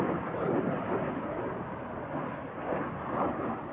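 Jet engine noise from a MiG-21 fighter in a flying display: a steady rumbling rush of noise that starts to fade near the end.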